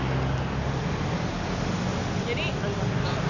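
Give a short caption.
Road traffic: cars and motorbikes driving past on a road.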